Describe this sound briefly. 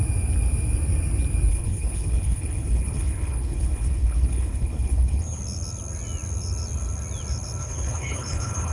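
Jet airliner taking off: a low, steady engine rumble during the takeoff run.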